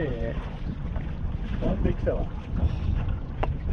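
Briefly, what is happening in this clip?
Wind buffeting an action camera's microphone, a loud, steady low rumble, broken by scattered knocks and rattles from the crab pots being handled on the boat.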